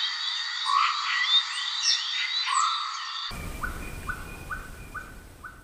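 Repeated chirping animal calls over a steady high hum. About three and a half seconds in the sound changes abruptly to a run of five short rising chirps, about two a second, fading out.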